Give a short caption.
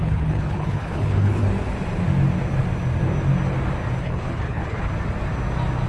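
Heavy road traffic: large trucks and motorcycles passing, engines running with a low, steady drone.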